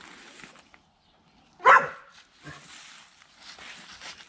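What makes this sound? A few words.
dog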